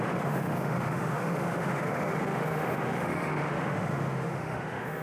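Motorcycle on the move: a steady engine drone with wind and road rush on the microphone.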